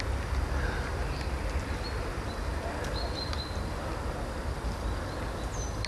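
Outdoor ambience: a steady low rumble with a few faint, short high bird chirps and several sharp clicks, one just after the start and a pair near the end.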